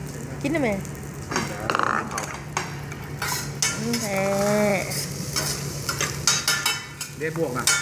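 Fried rice sizzling on a teppanyaki griddle, with a run of sharp metal clicks and clinks from utensils and dishes through the middle.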